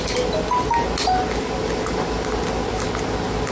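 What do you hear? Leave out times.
Sparse small metallic clicks and taps of a precision screwdriver working screws out of an Amazon Echo Dot's metal internal frame, over a steady background hum.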